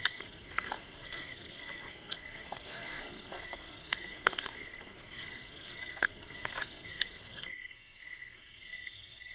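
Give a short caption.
Night chorus of crickets and other insects.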